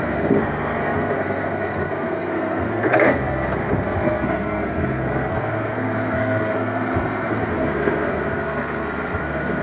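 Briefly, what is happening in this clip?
Hydraulic excavator's diesel engine running steadily under load as it loads soil into a dump truck.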